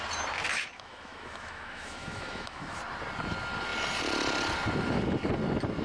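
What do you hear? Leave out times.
Wind buffeting the microphone in a snowstorm, over a vehicle engine running.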